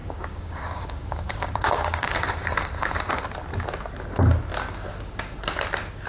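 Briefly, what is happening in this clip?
Clear plastic bag crinkling and rustling as a cardboard phone box is slid out of it and handled.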